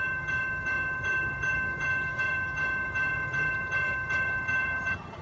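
Railroad grade-crossing warning bell ringing in rapid, even strikes, about two and a half a second, then cutting off suddenly about five seconds in, over a low rumble.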